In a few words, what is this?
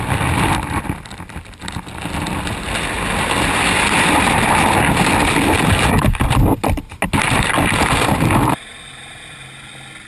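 underwater water noise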